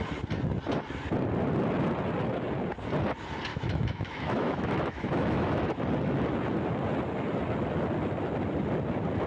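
Wind rushing over the microphone on a moving motorcycle, mixed with the motorcycle running underneath.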